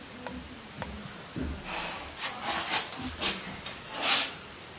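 Oil can with a flexible spout squirting cutting oil onto a hand pipe-threading die, to lubricate the cutters as they cut the thread. About five short squirts come in the second half, the last one the loudest, after a couple of light clicks.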